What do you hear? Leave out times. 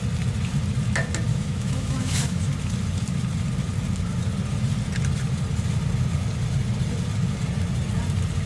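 Eggs and slices of bread frying on a flat-top griddle: a faint, even sizzle over a steady low rumble, with a few light clicks.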